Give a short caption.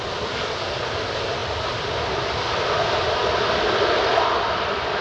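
Large jet aircraft's engines.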